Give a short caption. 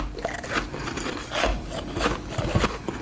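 Refrozen humidifier frost being bitten and chewed: a dense run of sharp, irregular crunches.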